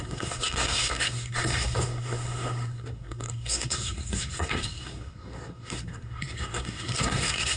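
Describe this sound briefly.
Pages of a glossy paper booklet being turned and handled: bursts of paper rustling and crinkling.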